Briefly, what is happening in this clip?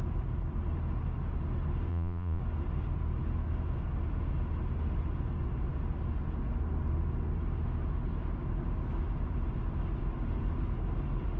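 Steady low rumble of a car's engine and tyres on the road while driving, heard through a dashcam, with a thin steady high tone running above it.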